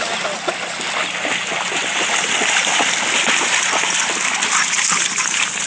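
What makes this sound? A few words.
water splashing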